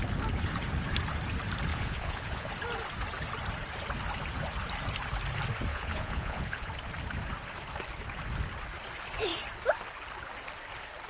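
Water of a small hill stream running over stones, under a low wind rumble on the microphone that is strongest at the start. About nine and a half seconds in there is a brief rising high sound and a sharp click.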